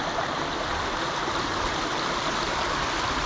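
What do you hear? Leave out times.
Small rocky mountain brook trickling and splashing over stones in a steady rush of water.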